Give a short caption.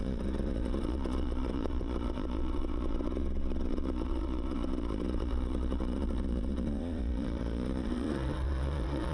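Dirt bike engine running as the bike rides slowly along a wet, muddy trail.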